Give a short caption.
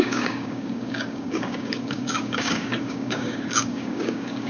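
Takis Fuego rolled tortilla chips being bitten and chewed, a run of short crisp crunches, with a steady low hum underneath.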